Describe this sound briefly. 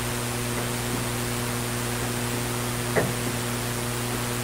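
Steady electrical mains hum with a hiss underneath, the room tone of the recording.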